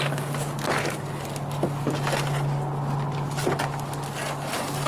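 Handling noise from toy packaging: plastic blister cards and bubble wrap crinkling and clicking as figures are lifted out of a cardboard box, with a few sharp crackles spread through. A steady low hum sits underneath.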